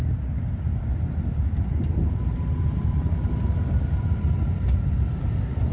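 Motorcycle engine running with a steady deep rumble.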